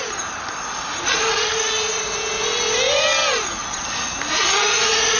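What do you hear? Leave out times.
Racing quadcopter's DYS 2206 2000 kV brushless motors and propellers whining in flight. The pitch climbs sharply and drops back again and again as the throttle is punched.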